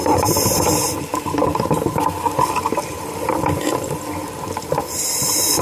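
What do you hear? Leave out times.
Underwater sound of a scuba diver breathing through a regulator.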